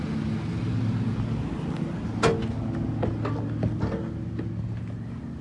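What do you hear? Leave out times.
An engine running at a steady idle, a constant low hum, with a few light knocks.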